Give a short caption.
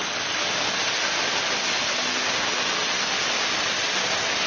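Fireworks on the Scoppio del Carro cart going off in a dense, continuous crackle of firecrackers.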